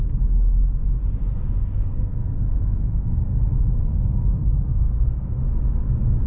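A car driving on a paved road, heard from inside the cabin: a loud, steady low rumble of engine and road noise that cuts in abruptly.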